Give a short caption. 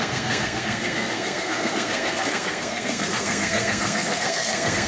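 A train moving along the rails.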